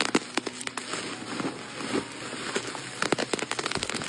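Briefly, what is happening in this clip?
Plastic bubble wrap being crumpled and unwrapped by hand: a continuous crinkling with many sharp crackles.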